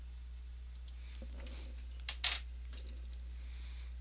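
A few faint clicks over a steady low hum, the sharpest a quick double click about two and a half seconds in: a pointer device clicking to pick a pen colour on screen.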